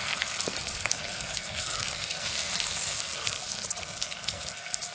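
Oil sizzling as chili, ginger, garlic and bay leaves fry in a pressure-cooker pot, a steady hiss with small scattered crackles.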